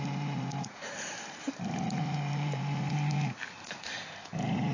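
A dog play-growling during a tug of war over a stick: long, low, steady growls, each about one and a half to two seconds, with short pauses for breath between. There are two sharp clicks about four seconds in.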